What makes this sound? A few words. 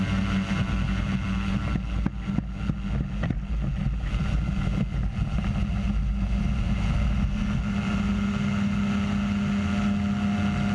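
microlight engine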